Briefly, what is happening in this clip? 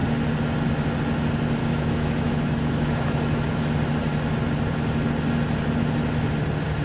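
MCI D4000 commuter coach's Detroit Diesel Series 60 engine idling steadily.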